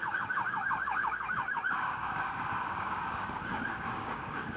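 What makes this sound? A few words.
siren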